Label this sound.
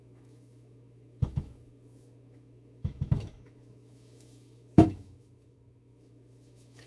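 pot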